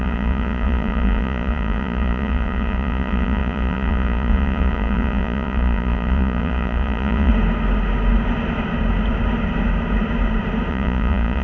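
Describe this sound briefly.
Steady road noise heard inside a car cruising on a highway: a constant low drone of tyres and engine.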